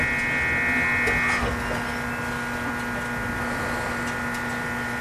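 JR West 521 series electric train, heard inside its KuMoHa 521-53 motor car while running: the steady multi-tone hum of its Toshiba IGBT VVVF inverter and traction motors over a low running rumble, with the highest tones dropping out about one and a half seconds in.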